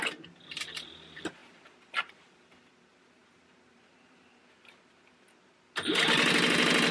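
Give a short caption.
Industrial sewing machine stitching in two runs.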